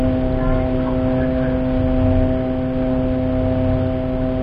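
A steady hum made of several fixed tones, over a low rumble.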